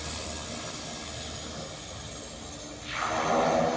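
Beechcraft C90 King Air's twin PT6A turboprop engines running as the aircraft taxis away: a steady turbine whine with propeller noise, swelling louder for about a second near the end.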